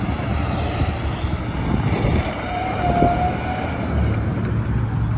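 Interstate highway traffic with trucks passing, a steady heavy rumble throughout. A short, pitched horn note sounds right at the start, and a fainter whine is heard about two and a half seconds in.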